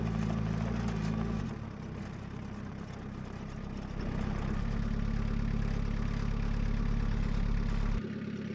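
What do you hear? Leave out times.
An engine running steadily.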